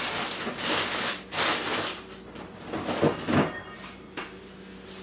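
Grocery packaging rustling and being handled as food is put away into an open freezer, a run of short crackling swishes.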